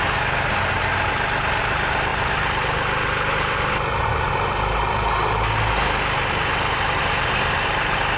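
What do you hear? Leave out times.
Diesel engines of a John Deere tractor and a JCB 3DX backhoe loader running steadily.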